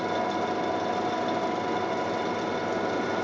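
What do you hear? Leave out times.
Churchill TWB roll grinder running steadily: a constant machine hum carrying several steady whining tones, with no change in speed or level.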